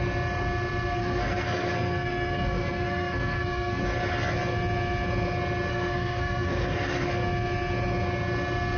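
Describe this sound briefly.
Robotic gear-deburring machine running: a spindle-driven abrasive disc working along the teeth of a large helicopter ring gear, heard as a steady machine whine with several held tones.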